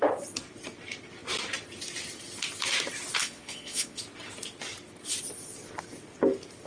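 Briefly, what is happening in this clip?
Scattered small clicks, taps and rustles of objects being handled.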